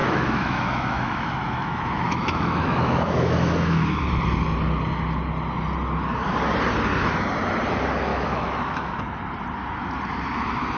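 Cars, SUVs and a pickup truck driving past one after another, the tyre and engine noise swelling as each goes by.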